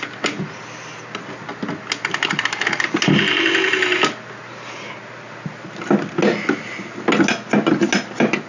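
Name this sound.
rotary dial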